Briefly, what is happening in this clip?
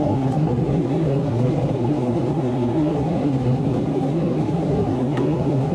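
Cabin noise inside a Boeing 777-300ER in the climb after takeoff: the steady roar of its GE90 engines and the airflow, with one steady high engine tone over it.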